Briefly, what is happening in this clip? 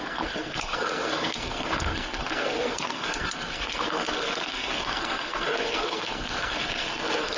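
Bicycle being ridden over a rough surface: a steady rolling noise with frequent irregular clicks and rattles from the bike.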